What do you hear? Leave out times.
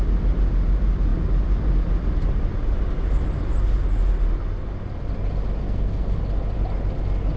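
Mercedes-Benz Atego expedition truck's diesel engine and road noise heard from inside the cab while driving: a steady low rumble.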